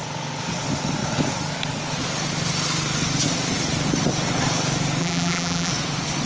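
A steady, low engine hum, with a couple of faint clicks.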